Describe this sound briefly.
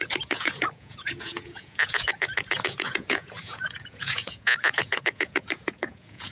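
Grey francolins calling.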